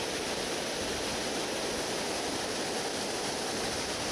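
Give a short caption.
Steady wash of sea surf against the rocks mixed with wind buffeting the camera's small microphone, an even rushing noise with no distinct events.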